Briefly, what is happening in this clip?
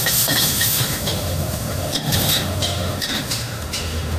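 Chowmein noodles sizzling in a hot wok while a long metal spatula stirs and scrapes through them, with a few sharp clangs of the spatula against the wok.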